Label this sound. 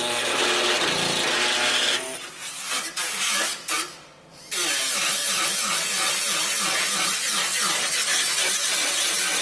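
power tool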